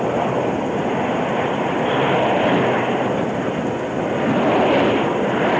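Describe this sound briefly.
Highway traffic going by.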